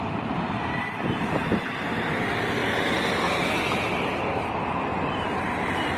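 CSX freight train's cars rolling away over the rails, a steady rumble with wind on the microphone and a couple of knocks about one and a half seconds in.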